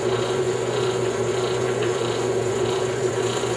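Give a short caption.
Electric motor of a bench grease test machine running, turning the test wheel against a steel specimen coated in grease under load.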